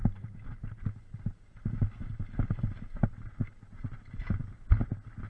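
Mountain bike clattering down a rocky trail: irregular knocks and rattles, several a second, as the wheels and frame jolt over stones, with the hardest knock a little after four and a half seconds in.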